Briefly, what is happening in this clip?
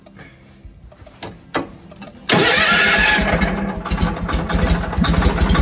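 John Deere 318 garden tractor's Onan flat-twin engine cold-starting on choke.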